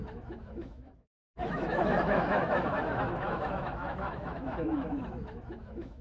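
Men talking and laughing over street noise. The sound cuts out completely for a moment just over a second in, then resumes.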